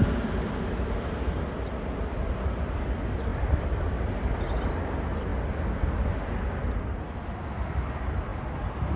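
Twin-engine widebody jet airliner climbing away after takeoff: a steady low rumble of jet engines that slowly fades and loses its higher tones as the aircraft recedes.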